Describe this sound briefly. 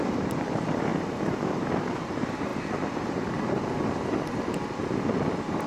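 Steady noisy rumble of wind on the microphone, mixed with the low running noise of a large passenger ferry sailing past close by.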